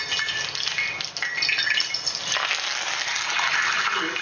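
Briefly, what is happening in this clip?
Whole masala-coated sea bass shallow-frying in hot oil in a wide pan.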